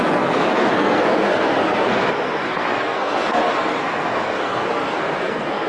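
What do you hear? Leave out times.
Steady rushing noise of wind and harbour water, with no engine, horn or other distinct sound standing out.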